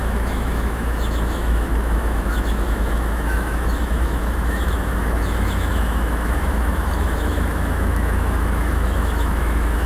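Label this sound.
bird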